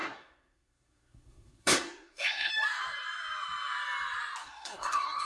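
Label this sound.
balloon pop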